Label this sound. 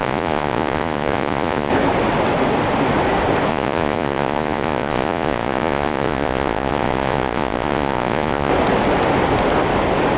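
campfire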